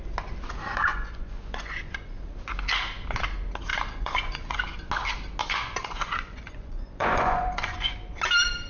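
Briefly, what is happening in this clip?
Metal spoon scraping and knocking against a stainless steel mixer jar and a small steel bowl while thick chilli chutney paste is scooped out, a steady run of clinks and scrapes.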